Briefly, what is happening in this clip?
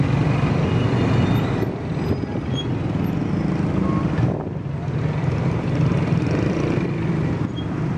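Road noise from the back of a moving motorcycle taxi in dense, slow city traffic: the bike's engine mixed with the cars and scooters packed around it. A steady low rumble that dips briefly a few times.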